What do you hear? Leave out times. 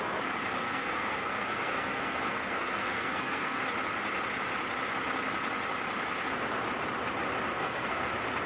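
Steady running-engine noise from military vehicles and equipment.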